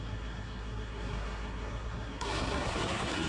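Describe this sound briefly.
Kubota MX5400 utility tractor's four-cylinder diesel engine running steadily while plowing snow with a rear blade.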